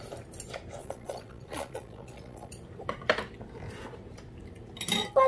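Metal spoons and chopsticks clicking and scraping against ceramic bowls during a meal, with an occasional slurp of udon noodles or broth. A child's voice is briefly heard near the end.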